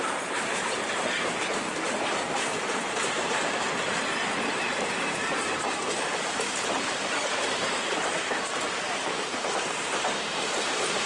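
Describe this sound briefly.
Passenger cars of a train rolling past at close range.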